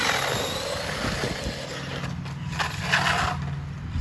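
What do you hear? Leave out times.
1:16-scale electric remote-control truck driving, its motors whining up and down in pitch.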